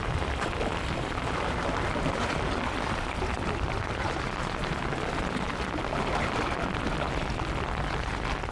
lighthouse, Novigrad - rain, seawaves, umbrella
walk around lighthouse when the raindrops poured down from marvelous, endlessly morphing clouds, seawaves, white rocks and all the spaces in-between, umbrella with two layers
Novigrad, Croatia